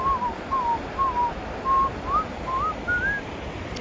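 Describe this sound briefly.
A person whistling a tune.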